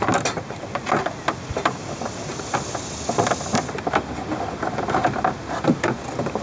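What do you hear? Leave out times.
Engine fan and fan clutch turned by hand to unthread the clutch from its shaft, with irregular metal clicks and knocks as it turns.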